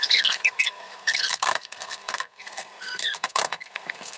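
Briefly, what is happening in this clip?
Fast-forwarded kitchen audio: voices sped up into high-pitched, chipmunk-like chatter, broken by quick clicks and clatter.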